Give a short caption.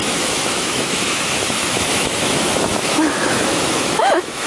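Ocean surf breaking and washing up the beach in a steady rush, with wind blowing on the microphone.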